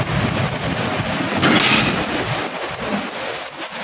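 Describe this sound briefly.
Heavy rain pouring down, a steady hiss, with a few knocks.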